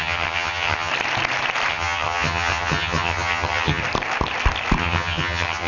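Audience applauding steadily, with louder single claps close by from about halfway through.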